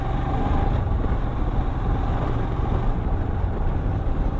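Motorcycle on the move: its engine running under a steady rush of road noise.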